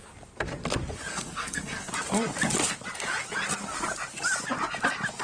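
Geese honking and calling, a jumble of short calls from about half a second in, with a loud, falling honk near the end.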